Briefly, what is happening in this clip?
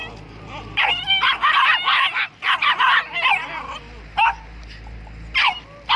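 Dogs barking in quick repeated volleys, some barks high and yelping.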